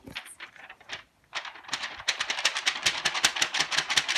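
One person clapping fast and evenly, about seven claps a second, starting about one and a half seconds in.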